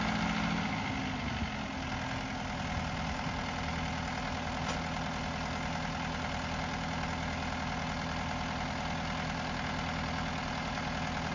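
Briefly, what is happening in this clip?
1974 Deutz D7206 tractor's air-cooled six-cylinder diesel running as the tractor is driven.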